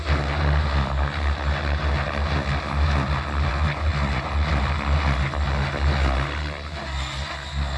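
XLPower 550 radio-controlled helicopter flying aerobatics, its main rotor blades whooshing loudly, the sound rising and falling with the manoeuvres.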